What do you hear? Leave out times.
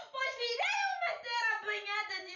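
A woman wailing in long, high, drawn-out cries that rise and fall in pitch.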